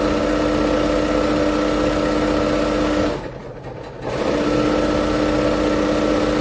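Bernina L 890 serger running at a steady speed as it stitches a two-thread flatlock seam through batting, its knife trimming the edge as it goes. It stops for about a second near the middle, then starts again.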